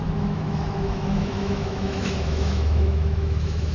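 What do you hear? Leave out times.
Motor vehicle traffic on the bridge overhead.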